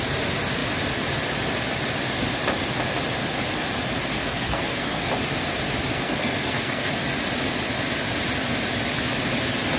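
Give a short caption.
Heavy rain falling steadily on pavements, roofs and parked cars, an even hiss.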